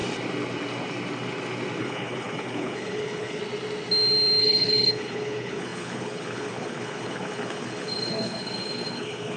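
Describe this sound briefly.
Hauscook automatic ramen cooker heating a bowl of instant ramen, with a steady rushing hum from the machine and the boiling broth.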